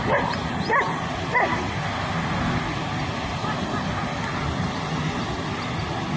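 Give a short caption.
A dog barking.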